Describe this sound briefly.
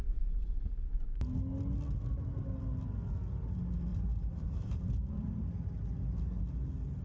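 Double-decker highway bus driving in city traffic, heard from inside the upper deck: a loud, steady low engine and road rumble.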